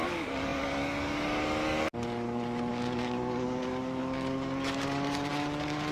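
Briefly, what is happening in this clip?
KTM 390 Duke's single-cylinder engine pulling hard at full throttle, its note climbing steadily.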